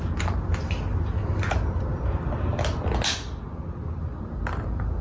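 A handful of light clicks and taps as plastic surprise Easter eggs are handled and opened by hand, the sharpest about three seconds in, over a steady low room hum.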